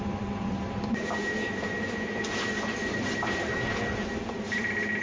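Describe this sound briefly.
Class 345 train's door warning: a steady high tone while the passenger doors stand open at the platform.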